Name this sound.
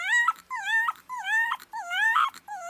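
puppy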